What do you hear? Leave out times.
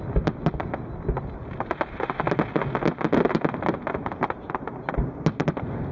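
Aerial fireworks shells bursting in a rapid, unbroken string of bangs and crackles, with no break between them.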